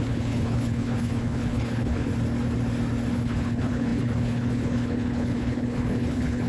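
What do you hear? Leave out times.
Bass boat's outboard motor running steadily at speed across a lake.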